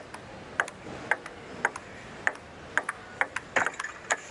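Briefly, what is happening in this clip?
A table tennis rally.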